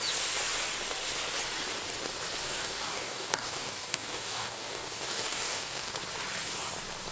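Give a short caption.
Palm fruit pulp bubbling and sizzling in a metal wok, a steady hiss, while a metal ladle stirs it, with a couple of sharp clinks of the ladle against the pan.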